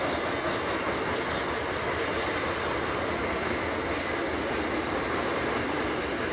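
Freight train boxcars rolling past on steel wheels: a steady, unbroken rolling rumble and rattle from the wagons on the rails.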